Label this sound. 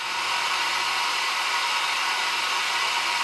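washing machine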